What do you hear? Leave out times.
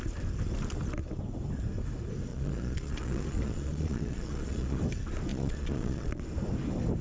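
Wind rushing over an action camera's microphone on a mountain bike, with the rumble of the tyres rolling over a dirt trail and scattered clicks and rattles from the bike over bumps.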